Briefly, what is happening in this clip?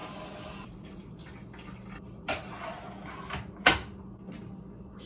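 Kitchen cupboard door knocking open.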